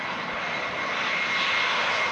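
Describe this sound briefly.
Turbofan engines of two jet airliners on landing approach passing low overhead.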